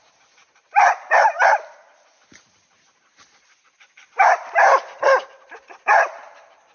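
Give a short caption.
A dog barking in short runs of two to four quick barks.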